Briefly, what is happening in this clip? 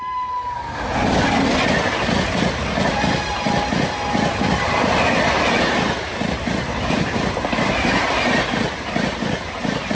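Indian Railways express coaches passing close by at speed, their wheels clattering rhythmically over the rail joints.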